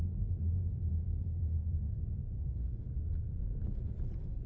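Toyota Hilux camper driving slowly, with a steady low engine and road rumble.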